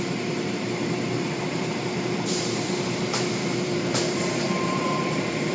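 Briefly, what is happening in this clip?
Automatic tunnel car wash running: a steady mechanical hum and rush from the brushes, cloth curtains and water.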